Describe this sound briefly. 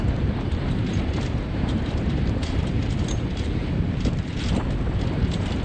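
Steady rumble of a dog-drawn rig rolling over a rough dirt track behind a running team of Siberian huskies, with wind on the microphone and scattered small clicks and rattles.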